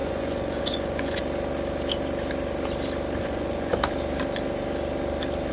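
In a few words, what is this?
chainsaw parts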